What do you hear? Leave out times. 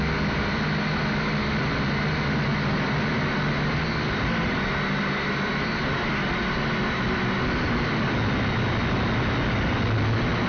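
Quadcopter's electric motors and propellers buzzing steadily, heard up close.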